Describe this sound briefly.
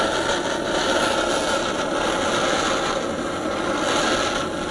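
Handheld gas torch burning with a steady hiss. Its flame is held on the metal of a motorcycle rear-wheel cush drive hub, warming it so the hub expands around the oil seal.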